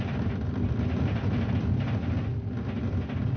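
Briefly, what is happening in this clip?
Switch Mobility MetroCity electric single-deck bus running, a steady low rumble.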